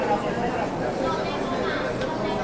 Cl., Medellín, Antioquia, Colombia - Parqueadero Los Molinos
Puesto de vacunación en el parqueadero.
Sonido tónico: Enfermera dando comunicado, personas hablando.
Señal sonora: Pasos, risas.
Se grabó con el micrófono de un celular.
Tatiana Flórez Ríos- Tatiana Martinez Ospino - Vanessa Zapata Zapata
10 November